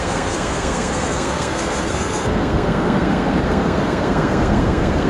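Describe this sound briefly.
Fast-flowing mountain stream rushing over rocks and shallow rapids, a steady noise.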